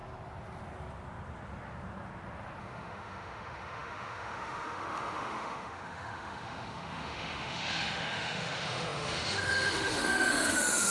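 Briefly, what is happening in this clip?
Small business jet's turbine engines passing close by on departure.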